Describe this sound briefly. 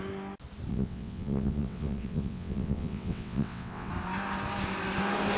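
Rally cars taking a gravel corner one after another, four passes with abrupt changes between them.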